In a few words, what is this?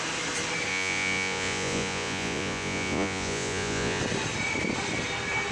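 freight train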